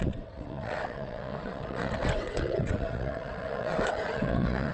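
Stunt scooter wheels rolling on skatepark concrete: a steady rolling rumble with a faint hum, broken by a few sharp clacks.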